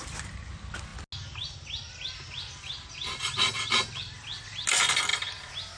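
A bird repeating short falling chirps, about three a second, over a low steady outdoor hum. A little past halfway comes one loud metal clatter, a steel caliper set down on a large steel saw blade, preceded by a couple of light clicks.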